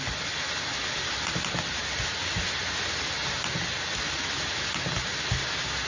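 A few sharp computer mouse clicks, a quick pair about a second in and single ones later, over steady room hiss and hum from an open microphone.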